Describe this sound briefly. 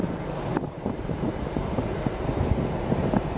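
Steady road noise of a moving car with wind rushing over the microphone, with frequent short crackles and pops from the wind.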